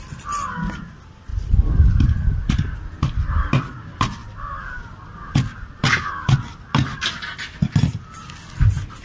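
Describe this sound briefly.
A coconut being husked by hand with a ribbed iron bar: irregular sharp knocks and cracks as the bar strikes and pries the husk, and the rasp of fibres being torn away. Birds call repeatedly in the background.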